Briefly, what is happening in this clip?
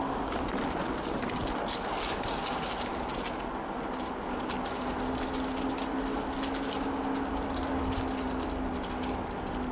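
Bicycle rolling along a trail: steady tyre noise and wind rumble on the action-camera microphone, with a few sharp knocks from bumps.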